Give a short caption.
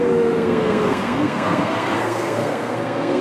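BMW M5 E60 V10 engines accelerating hard past the listener.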